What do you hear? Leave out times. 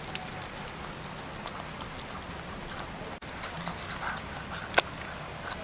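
A dog chewing duck scraps and bones off a woven bamboo tray.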